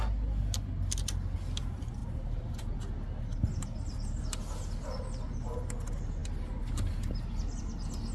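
Small metal clicks and ticks, scattered irregularly, as a hex key turns out the screws of an e-bike's ignition switch cover, over a steady low outdoor rumble.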